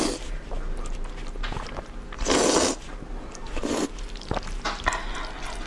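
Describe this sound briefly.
Slurping saucy fire chicken (Buldak) instant noodles off chopsticks.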